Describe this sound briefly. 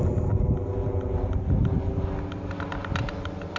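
Diamond DA42 twin-engine light aircraft passing overhead.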